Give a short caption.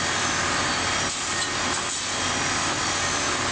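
A 1981 Plasser & Theurer PLM 07-275 switch tamping machine running over a turnout: a steady, loud engine noise.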